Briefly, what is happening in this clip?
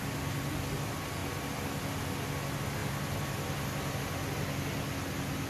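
Steady mechanical hum with an even hiss underneath, unchanging throughout.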